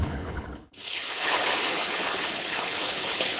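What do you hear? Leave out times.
A pot of pickled-vegetable fish broth simmering and bubbling.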